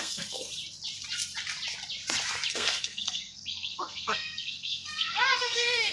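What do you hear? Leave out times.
Domestic ducks calling in short notes.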